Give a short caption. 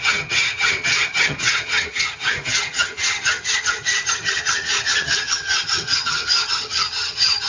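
Hacksaw cutting through the threaded bolt of a clamping lever clamped in a vise, to shorten it: a few short strokes.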